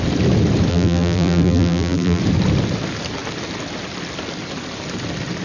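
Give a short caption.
Steady rain falling through a thunderstorm.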